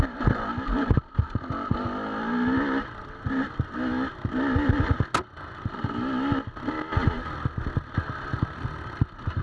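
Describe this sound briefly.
Off-road dirt bike engine revving up and down over and over as the throttle is worked, with rattling and knocking from the bike bouncing over rocks.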